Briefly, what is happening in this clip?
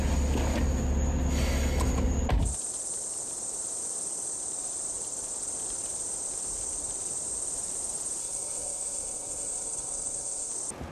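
Crickets chirping over a low steady rumble.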